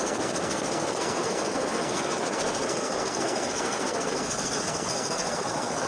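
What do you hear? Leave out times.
Helicopter flying, with a steady, loud rotor and engine noise and a thin high whine on top that holds without rising or falling.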